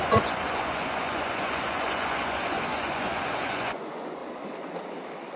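Small creek flowing: a steady rush of water that turns softer and duller about three and a half seconds in.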